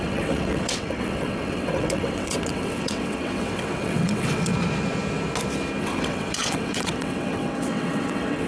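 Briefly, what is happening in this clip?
Irregular clicks, taps and crackles of a sheet of cut vinyl being handled, lifted and worked with a pointed weeding tool, over a steady hum.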